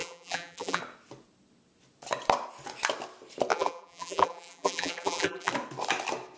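Speed Stacks Pro Series plastic stacking cups clacking and sliding against each other and the mat during a fast speed-stacking run. A few taps, a short pause, then a rapid run of clacks from about two seconds in as the cups are stacked up and brought back down.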